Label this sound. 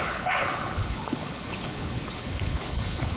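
dog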